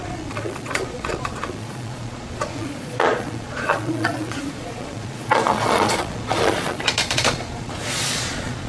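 Light clicks of a small screwdriver on the screws of a metal drive bracket holding a 2.5-inch SSD, a sharp tap about three seconds in as the screwdriver is laid on the wooden tabletop, then a quick run of clicks and clatter as the drive in its bracket is pushed into the notebook's drive bay, ending in a soft sliding rub.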